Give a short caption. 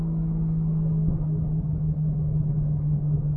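Nissan R33 Skyline GT-R's RB26 twin-turbo straight-six, breathing through a Tomei titanium exhaust, pulling under light throttle on the move. Its engine note climbs slowly and grows louder.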